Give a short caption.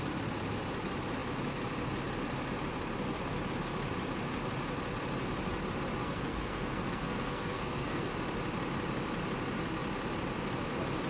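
Steady street traffic noise, with the diesel engine of a double-decker bus idling close ahead.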